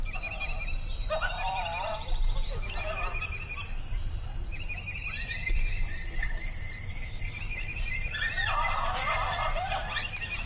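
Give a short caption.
Animal calls.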